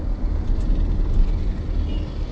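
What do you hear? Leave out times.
Steady low rumble of a moving car heard from inside the cabin: engine and road noise, with a couple of faint light clicks.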